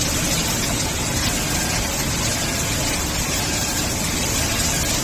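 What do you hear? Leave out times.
Automatic stir-fry cooking machine running, its stirring arm turning smoked tofu and cured pork in the heated wok with a steady sizzling hiss.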